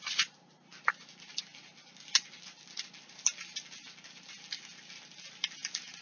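Aluminium foil being rolled into a ball between the palms: faint, continuous crinkling with scattered sharper crackles.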